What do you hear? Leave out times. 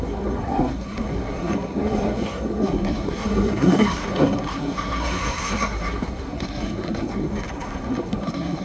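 Fujikyu 8500 series electric train running slowly, heard inside the driver's cab: a steady rumble of wheels on rail with irregular clicks and knocks, and a few brief faint wheel squeals.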